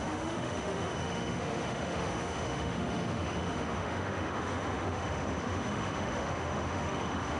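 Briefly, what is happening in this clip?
Electric tram running, a steady rumble and rush of wheels and motors.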